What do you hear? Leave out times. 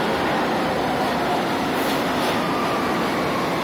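R68A subway train pulling into an underground station and running along the platform: a loud, steady rumble of wheels on rails.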